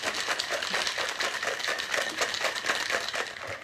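Ice rattling hard inside a Boston shaker, a mixing glass sealed into a metal tin, shaken vigorously to chill and mix a cocktail: a rapid, even rattle that eases off near the end.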